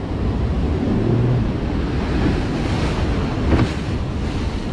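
Breaking surf washing around a small boat as it pushes out through the waves, with wind buffeting the microphone. Near the end, a wave hits the bow and throws up a splash of spray.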